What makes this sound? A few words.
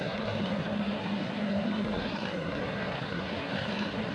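engine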